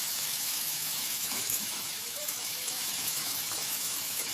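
Chopped cabbage, capsicum and carrot sizzling steadily in oil in a hot kadhai over a high gas flame, stir-fried with a metal spatula that gives a few light knocks.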